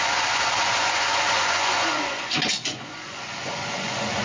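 Colchester Student lathe's spindle and gearing running with a steady whir, driven by its three-phase motor through a variable frequency drive. It winds down as the Safti-Lok start/stop and reverse handle is moved, with a couple of sharp clunks about two and a half seconds in. The running sound then builds again as the spindle picks up speed in the other direction.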